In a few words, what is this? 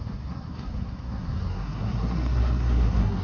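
backhoe loader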